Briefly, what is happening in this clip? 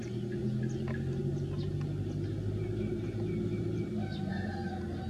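A motor engine running steadily with a low hum, the loudest sound throughout, with scattered short sharp ticks over it.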